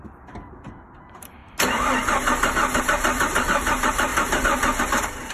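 1998 Jeep Wrangler TJ's starter cranking the engine with a steady rhythmic pulse for about three and a half seconds, starting about one and a half seconds in, without the engine catching: a crank-no-start that a swapped ASD relay has not cured. A light click comes just before, at the very start.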